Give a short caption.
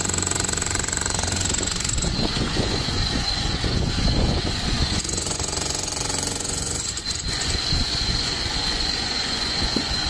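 Bosch GSH 11 E corded electric demolition hammer running continuously, its chisel breaking up concrete slabs.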